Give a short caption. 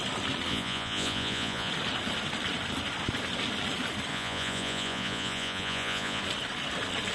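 Water running and gurgling steadily, with small splashes.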